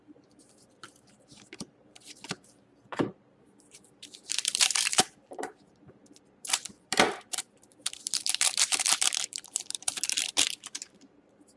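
A foil trading-card pack being torn open and crinkled, in loud crackling stretches through the middle, after a few light taps and a knock of cards being handled.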